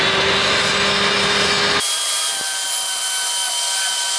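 Circular saw cutting through plywood along a marked angled line: a steady whine over the noise of the blade in the wood. About halfway through, the sound changes abruptly to a thinner, higher whine.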